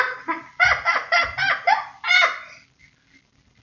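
A child's high-pitched laughing or squealing in a quick run of short bursts that stops about two and a half seconds in.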